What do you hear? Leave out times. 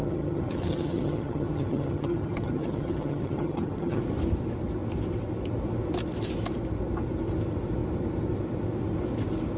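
Two-wheel-drive truck heard from inside the cab, its engine droning steadily as it ploughs through deep snow.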